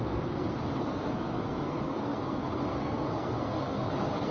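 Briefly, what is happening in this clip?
Ocean surf.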